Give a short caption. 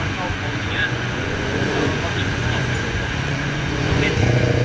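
Motorcycles riding laps past the camera, engines rising and falling in pitch as they accelerate and slow through the course, several passes in turn.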